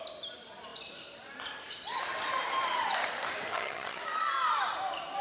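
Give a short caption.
Live sound of a basketball game in a large gym: the ball bouncing on the hardwood floor, sneakers squeaking in short pitched chirps, and the voices of players and spectators echoing in the hall. The crowd noise swells several times.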